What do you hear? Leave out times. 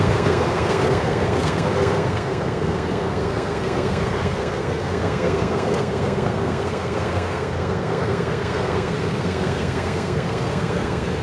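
Rough, typhoon-driven sea surging and breaking, with wind buffeting the microphone, a steady rushing noise throughout.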